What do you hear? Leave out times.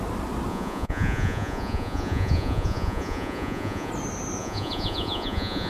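Birds calling and singing, including crow-like caws, over a low outdoor rumble.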